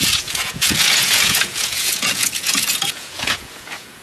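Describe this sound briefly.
Split wooden kindling knocking and clattering as it is handled.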